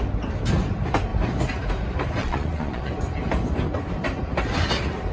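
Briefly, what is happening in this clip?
Passenger train cars rolling along the track: a steady deep rumble with frequent sharp clicks of the wheels running over the rails.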